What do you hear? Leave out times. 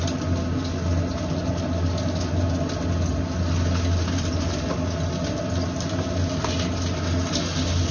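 Home cooking at the stove.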